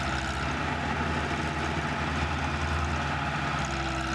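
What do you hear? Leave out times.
Heavy diesel engine running steadily as a crawler excavator works a sand pile beside a dump truck, its low drone swelling slightly at times under load.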